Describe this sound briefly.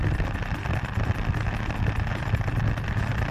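Motorcycle engine running steadily while riding along at speed, mixed with a steady rush of wind noise on the microphone.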